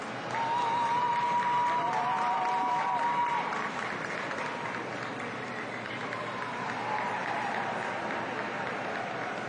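Audience applauding, with long held whoops over the clapping. It swells about half a second in, is loudest for the next few seconds, and then eases to lighter clapping.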